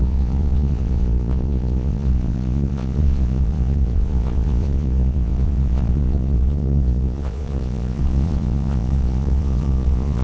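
Car ferry's engines droning steadily underway, a deep rumble with a constant low hum, with wind buffeting the microphone.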